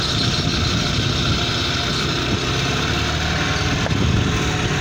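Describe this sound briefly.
A small tour boat's motor running steadily as the boat moves slowly through the water.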